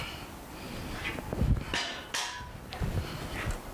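Several sharp metal knocks and clanks, the loudest about two seconds in, one followed by a short ring, as the air compressor and its steel stand are handled.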